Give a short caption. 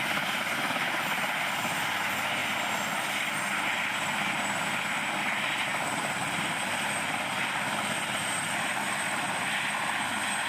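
Puma-family twin-turbine military helicopter running on the ground: a steady, unchanging turbine whine and rotor noise.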